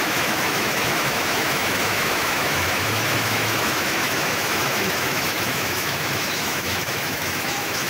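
Heavy downpour, a dense steady rush of rain on corrugated tin roofs and flooded ground, easing a little over the last few seconds.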